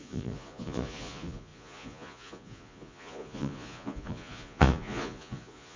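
A person moving about a small room: footsteps and handling noises, with a sharp wooden knock a little before four and a half seconds in, the loudest sound, at a desk.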